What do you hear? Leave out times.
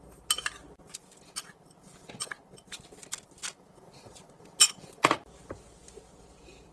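Scattered light clicks and taps of a spoon and kitchenware as seasoning is spooned over raw chicken drumsticks in a roasting pan.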